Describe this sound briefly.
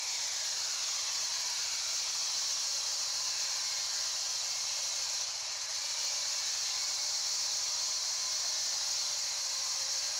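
Sawmill band saw cutting mahogany, a loud, steady high-pitched hiss of the blade running through the wood.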